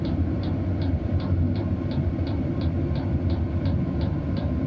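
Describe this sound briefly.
Chinese diesel air heater running, a steady low drone from its burner and blower.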